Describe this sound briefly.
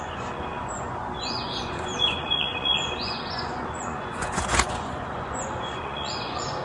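Wild songbirds chirping and calling: many short high notes throughout, with a few quick runs of repeated notes, over faint steady outdoor background noise.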